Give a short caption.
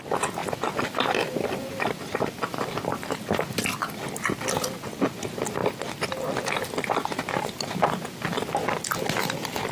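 Close-miked chewing of Blue Uzbek clay chalk mixed with cream, a run of sharp, irregular crunches and mouth clicks.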